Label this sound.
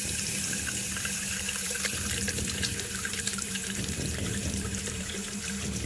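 water tap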